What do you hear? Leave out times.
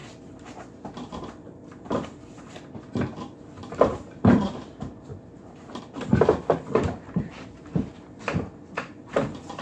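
Wing Chun wooden dummy being worked by hand: irregular wooden knocks and slaps as forearms and hands strike its arms, some in quick runs.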